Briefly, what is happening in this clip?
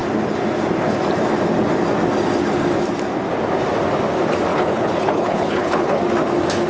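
Power Soak powered pot-and-pan washing sink running: its pump keeps the foamy wash water in continuous motion with a loud, steady churning rush and a steady hum. A few light metal clinks come from pans being lifted out.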